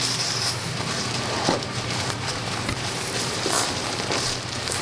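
Plastic bubble wrap and a nylon carry bag crinkling and rustling as they are handled.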